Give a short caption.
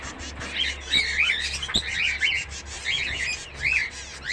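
A flock of zebra finches calling constantly.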